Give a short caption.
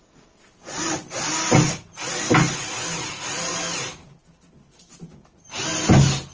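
Cordless drill running in three bursts into a wooden frame, its motor pitch rising and falling within each burst, with short pauses and a few knocks between.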